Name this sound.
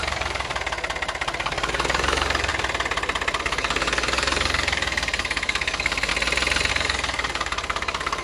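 tractor engine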